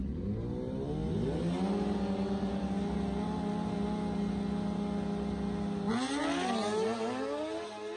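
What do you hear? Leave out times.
Two sport-bike engines held at steady high revs on the drag-strip start line.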